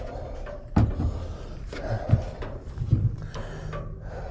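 A man breathing hard, with a few short low grunts, out of breath from hauling a heavy heat pump coil up through an attic hatch. A knock about half a second in.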